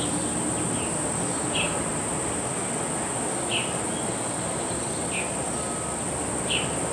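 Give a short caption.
Backyard ambience: insects, like crickets, droning steadily on one high note, with scattered short bird chirps and a low background hum.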